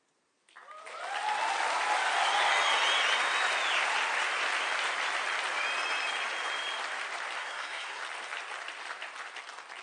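Large audience applauding. It breaks out about half a second in, swells quickly, then slowly dies away, with a few cheers and whistles above the clapping.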